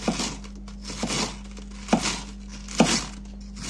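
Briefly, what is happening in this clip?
Kitchen knife shredding a head of white cabbage on a wooden cutting board.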